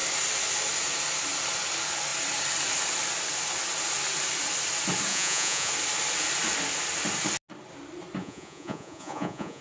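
Chopped flat beans (avarakkai) sizzling in hot oil in a metal kadai: a loud, steady hiss. About seven seconds in it cuts off abruptly, and what follows is quieter scraping and clinking of a perforated metal spatula stirring the beans against the pan.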